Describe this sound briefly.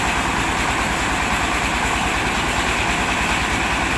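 Engine-driven mobile rice milling machine running steadily while milling rice: a continuous mechanical drone with a fast, even beat.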